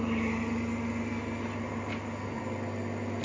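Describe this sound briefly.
An electric machine humming steadily with a low buzz.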